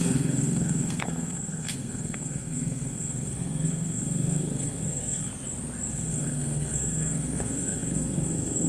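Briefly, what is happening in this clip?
Insects droning steadily at a high pitch.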